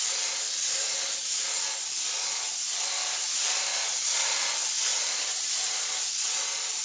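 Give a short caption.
Wagner Control Pro 250M airless paint sprayer's gun spraying paint.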